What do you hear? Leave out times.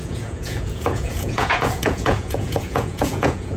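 A chef's knife chopping ginger root on a wooden cutting board.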